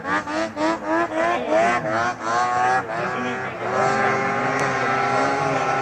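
Snowmobile engine racing across open water, its revs surging up and dropping back about three times a second, then held at a steady high pitch from about three and a half seconds in.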